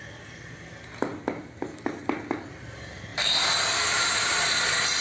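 Light hand-tool tapping on floor tile, about six taps roughly three a second, as small tile pieces are tapped down into the mortar. About three seconds in, a loud steady hiss starts suddenly and is the loudest sound.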